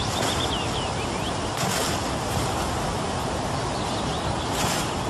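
Capercaillie cocks sparring in heather: a few short, separate strikes of flapping and scuffling, the loudest a little over one and a half seconds in. Faint small-bird chirps sound behind them.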